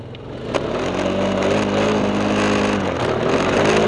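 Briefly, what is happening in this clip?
Honda TRX420 quad's single-cylinder four-stroke engine running at low speed.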